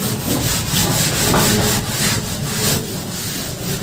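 A felt whiteboard eraser rubbed back and forth across a whiteboard in a run of soft, repeated swishing strokes.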